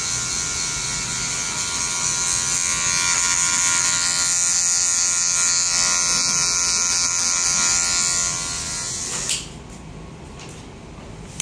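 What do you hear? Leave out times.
Cordless electric hair clippers buzzing steadily while cutting hair, rising and falling in loudness.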